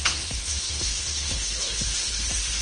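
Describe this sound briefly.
Diced bacon sizzling steadily in a little oil in the bottom of a pressure cooker pot.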